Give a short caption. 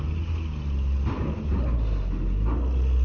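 A loaded diesel cargo truck's engine pulling under load as the truck climbs the steel loading ramp into a ferry.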